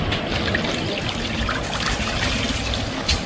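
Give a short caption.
Water pouring and trickling steadily.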